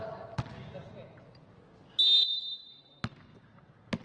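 A referee's whistle gives a short, shrill blast about two seconds in, ringing on briefly in the gym. A basketball bounces on the hardwood court once before it and once after it.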